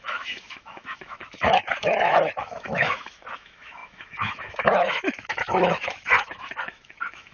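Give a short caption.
Dogs making play noises.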